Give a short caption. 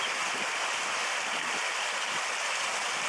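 Fast-flowing stream rushing steadily past the rocks, with wind buffeting the microphone now and then.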